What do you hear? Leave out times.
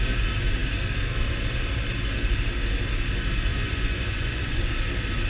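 Massey Ferguson 6480 tractor's six-cylinder diesel engine running steadily under way, a constant low rumble with a thin steady whine above it.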